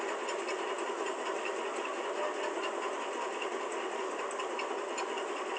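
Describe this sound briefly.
Steady machine noise with a faint, fast rattle in it, even in level.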